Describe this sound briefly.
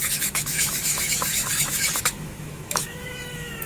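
A cat meowing.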